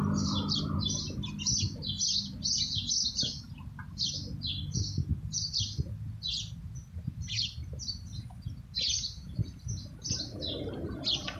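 Many small birds chirping in quick, busy short notes, with low handling rumble and soft knocks underneath.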